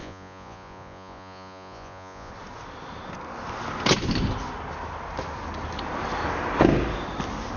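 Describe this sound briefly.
A few light clicks.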